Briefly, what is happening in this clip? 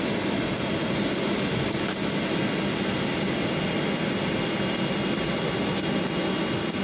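Cabin noise of a Boeing 737-900ER taxiing after landing.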